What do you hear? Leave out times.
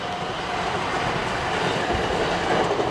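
A train passing over a level crossing.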